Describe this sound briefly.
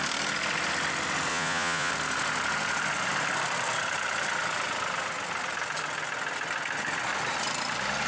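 Diesel farm tractor engines, from an International Harvester and an older green tractor, running steadily under load as they pull ploughs.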